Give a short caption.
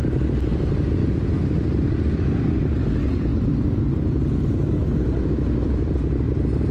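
Ducati Monster motorcycles' L-twin engines running steadily on a parade ride, loud and even, with no revs rising or falling.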